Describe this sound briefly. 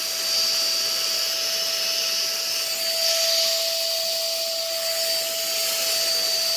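A small electric motor runs with a steady high whine.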